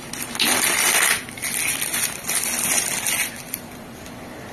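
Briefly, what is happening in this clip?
Scattered clicks and knocks from handling a small aluminum camera tripod and its plastic fittings, with several short bursts of plastic-bag crinkling and rustling.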